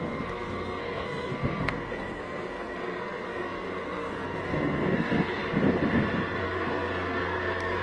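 Steady engine drone from a harbour tug running alongside a large container ship, with a low hum that grows stronger about four and a half seconds in. A few gusts of wind hit the microphone.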